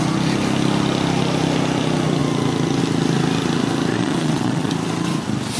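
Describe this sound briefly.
Low, steady hum of a vehicle engine running nearby.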